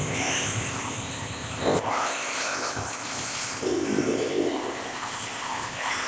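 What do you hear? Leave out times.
Pressure-washer jet hissing steadily as it rinses soap off a car's bodywork and engine bay.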